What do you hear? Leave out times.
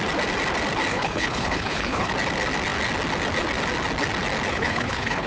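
RC buggy running on rough asphalt, heard from its onboard camera: tyre and wind noise with a steady high motor-and-gear whine.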